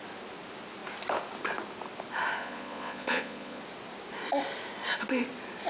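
A baby's soft breaths, mouth noises and a few brief little vocal sounds, each short and separate, with a louder burst of baby voice starting right at the end.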